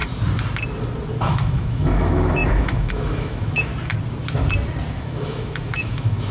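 Wristwatch pager receiver's buttons being pressed: faint clicks, several of them with a short high beep, as its settings menu is stepped through. A low handling rustle comes about two seconds in.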